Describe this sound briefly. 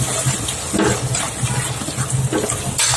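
Wooden spatula stirring a thick onion masala in a non-stick kadai, with several sharper scrapes of the spatula against the pan over a light frying sizzle.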